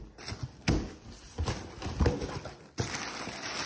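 Cardboard shipping box handled by hand: a few knocks and scrapes on the cardboard flaps, then crumpled kraft packing paper rustling steadily as it is pulled about, starting about three seconds in.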